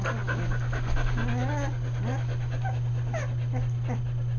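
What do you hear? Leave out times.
Three-week-old Australian Shepherd puppies crying.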